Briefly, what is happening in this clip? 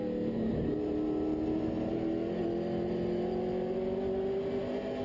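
Limited Late Model stock car's V8 engine at racing speed, heard from inside the cockpit.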